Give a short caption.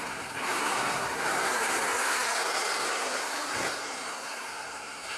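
Starting attempt on an OS Max 10 FP model glow engine: a few sharp clicks as the propeller is flicked by hand.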